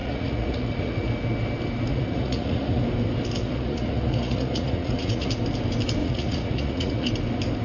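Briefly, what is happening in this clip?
Light metallic clicks and rattles of locking pliers and a dial-indicator mount being handled and clamped, scattered through, over a steady low hum.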